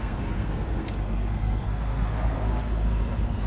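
2022 Corvette Stingray's 6.2-litre V8 running at low cruising speed, heard from the open cockpit with the top down: a steady low rumble mixed with road noise.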